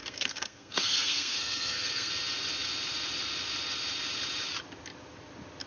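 Drill spinning a loosened spark plug out of the cylinder head. A few clicks as the socket is seated, then the drill runs at a steady, high-pitched whine for about four seconds and stops suddenly.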